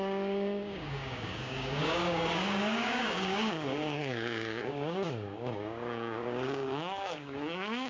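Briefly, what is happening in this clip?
World Rally Cars of 2016, Hyundai i20 WRC and Volkswagen Polo R WRC, revving hard through their 1.6-litre turbocharged four-cylinder engines, in a string of separate passes. The engine note repeatedly climbs and drops with the gear changes and braking.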